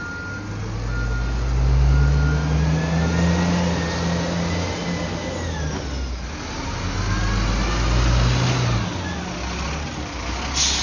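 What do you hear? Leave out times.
Diesel garbage truck at work.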